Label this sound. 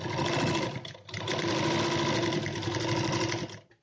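sewing machine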